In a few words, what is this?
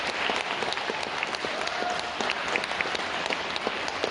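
audience applause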